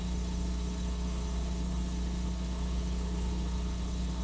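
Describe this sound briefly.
Steady electrical mains hum with a buzz of higher overtones and a constant hiss on the soundtrack of an old video recording.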